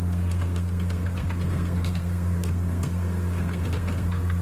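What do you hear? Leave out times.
A steady, loud low hum from the recording setup, with faint scattered keyboard clicks as code is typed.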